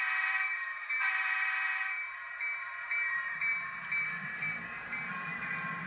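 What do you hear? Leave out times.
Athearn F59PHI model locomotive running under an economy SoundTraxx sound decoder: simulated diesel prime mover sound from its small onboard speaker, almost drowning out the motor and gear drivetrain noise.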